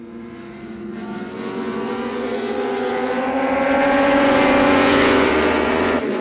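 Racing superbike engines accelerating along the track, the engine note climbing in pitch as they rev out. The sound builds steadily to its loudest about four and a half to five and a half seconds in, then drops sharply about six seconds in.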